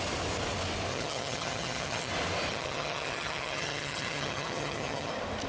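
Freight cars rolling past close by: a steady, loud rumble of steel wheels on rail with a few faint clicks of wheels over rail joints.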